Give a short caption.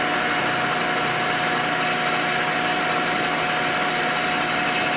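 Emco V13 metal lathe running with the spindle turning, a steady motor-and-gear hum with a constant whine.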